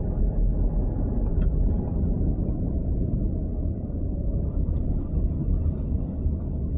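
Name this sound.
vehicle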